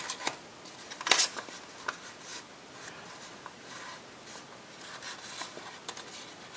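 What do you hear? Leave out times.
Copper tissue foil paper crinkling and rustling as it is folded and creased by hand: irregular crisp crackles.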